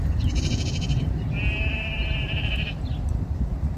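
A sheep bleats once, a wavering call of about a second and a half, shortly after a briefer, higher fluttering call. A steady low rumble lies under both.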